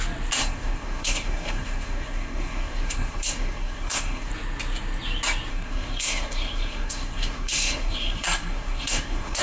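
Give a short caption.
Puppy eating dry kibble from a stainless steel bowl.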